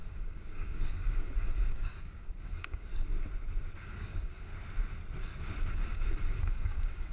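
Wind buffeting a helmet-mounted camera's microphone on a fast mountain-bike descent, over tyres rolling on a loose dirt and gravel trail. A sharp click about two and a half seconds in, and a couple of fainter knocks later.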